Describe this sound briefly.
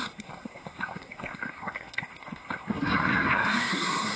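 Muffled underwater rushing and gurgling water noise on a diver's camera, swelling and fading as the diver moves.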